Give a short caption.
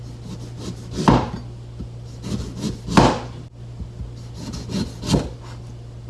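Chef's knife slicing a lemon and knocking down onto a plastic cutting board.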